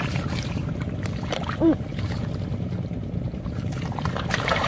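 Shallow muddy water splashing and sloshing as a stick pokes at a snake lying in it, with a louder splash near the end. A person gives one short call about one and a half seconds in.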